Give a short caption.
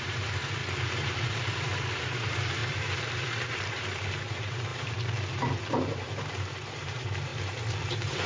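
Bell peppers and fish pieces sizzling in a hot wok while a spatula stirs them, with a few short clacks of the spatula against the pan. A steady low hum runs underneath.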